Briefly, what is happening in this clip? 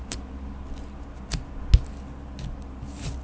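Sticky slime mixed with crushed eyeshadow being peeled up, kneaded and pressed by hand.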